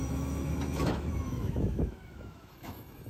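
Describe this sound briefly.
McNeilus rear-loader garbage truck working: air hisses in bursts.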